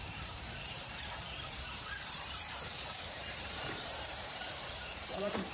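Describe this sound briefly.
A roosting bat colony squeaking overhead: a dense, shrill, unbroken chatter of many small calls.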